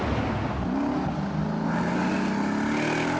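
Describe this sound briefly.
Mercedes-Benz SL63 AMG's V8 engine accelerating through the gears: a series of rising engine notes, each dropping back at an upshift.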